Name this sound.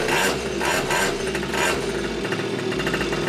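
pocket bike engine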